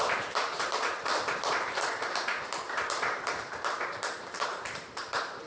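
A small group of people clapping, individual claps coming thick and fast, then dying away near the end.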